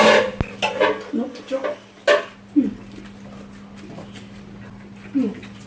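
A few short voice sounds and small clicks from people eating at a table, the first burst right at the start the loudest, over a faint steady hum.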